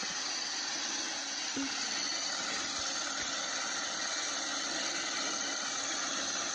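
Electric mixer running steadily, whipping salted egg whites into foam that is nearly stiff.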